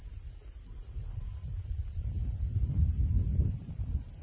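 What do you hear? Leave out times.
Insects chirring in one steady high-pitched trill.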